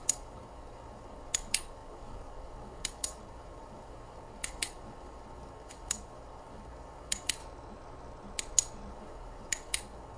Sound effects > Objects / House appliances
A flashlight clicking on or off.